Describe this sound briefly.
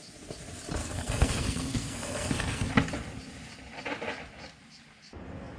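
Mountain bikes riding past on a dirt singletrack: tyres rolling over dirt and stones with the bike rattling, rising as a rider comes close and fading as he rides away, with a sharp click near the loudest point.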